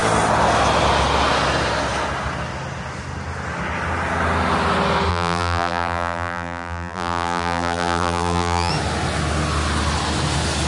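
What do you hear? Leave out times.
A semi truck's diesel engine runs loud and steady.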